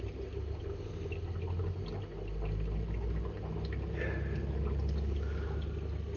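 Aquarium water trickling steadily over a low continuous hum.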